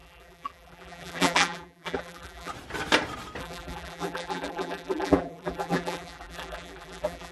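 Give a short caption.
Paper towel wiping and rubbing across a kitchen countertop in bursts, with a few light knocks as items on the counter are moved.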